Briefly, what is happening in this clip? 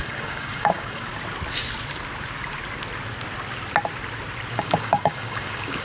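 Wooden pestle pounding garlic, red chili and salt in a wooden mortar.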